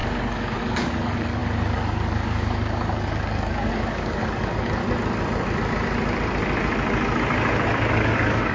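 Diesel farm tractor engine running at low speed as the tractor creeps forward, with one sharp click about half a second in. The engine's low drone stops near the end.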